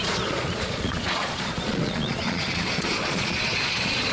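Bush ambience: birds chirping, a steady high buzz that comes in about halfway through, and one brief rustling noise a little under one and a half seconds in.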